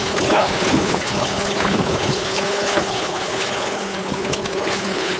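Boat engine running at a steady hum, with wind buffeting the microphone and the rush of water.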